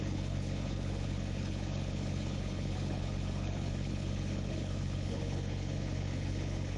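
Kubota BX25's three-cylinder diesel engine running steadily at an even speed.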